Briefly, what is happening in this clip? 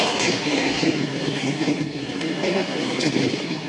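Running noise of a passenger train heard from inside the carriage: a steady rumble of wheels on rails at speed.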